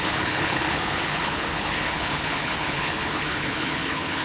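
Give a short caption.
Steady machine hum and whir of a running breathable PE film cast extrusion and stretching line, its rollers turning, with a few steady tones over an even noise.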